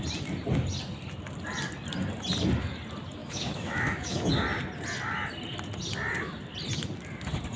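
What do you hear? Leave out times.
A flock of house crows calling now and then, in short caws, while they feed together, mixed with scattered high chirps from smaller birds.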